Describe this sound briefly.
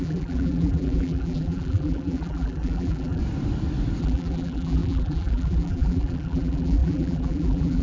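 Thunder rumbling low and steady through a storm.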